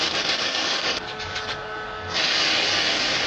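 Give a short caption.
Flux-core wire-feed welder laying a series of short welds.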